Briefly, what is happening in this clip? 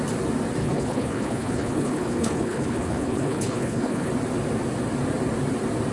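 Steady rushing noise of a large round Mongolian-barbecue griddle, with noodles and vegetables sizzling on the hot iron, and a few scattered sharp clicks as the long wooden cooking sticks strike the griddle.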